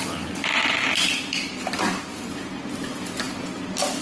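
Handling noise from unboxing: a short rustle of cable and packaging, then a few sharp clicks and taps as the earphones and the phone's box are handled.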